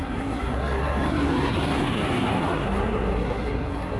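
A car driving past on the street, its noise swelling to a peak about halfway through and then fading.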